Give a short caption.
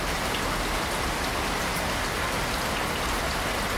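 Steady rain falling, an even hiss of drops that holds unchanged throughout.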